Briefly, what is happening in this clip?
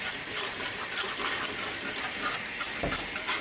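Wire whisk beating thickened white sauce in a saucepan: a fast, irregular run of light clicks and scrapes as the wires hit the pan, over a steady hiss.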